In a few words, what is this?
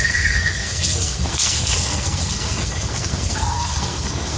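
baby monkey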